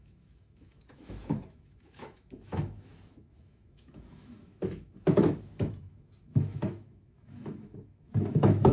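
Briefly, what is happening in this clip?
Desk drawer being pulled open and rummaged through.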